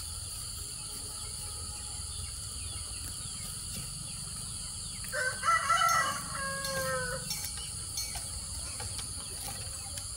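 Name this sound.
rooster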